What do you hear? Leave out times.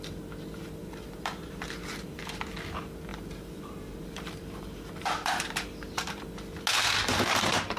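Plastic toy guns clattering and clacking against each other as they are handled and piled into a cardboard box.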